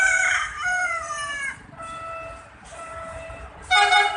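Rooster crowing, one long call that falls in pitch, over the first two seconds. About four seconds in comes a short, loud blast that is the loudest sound here, with faint steady tones underneath.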